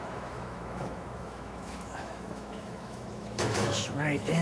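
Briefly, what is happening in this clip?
Stainless wall oven door being opened.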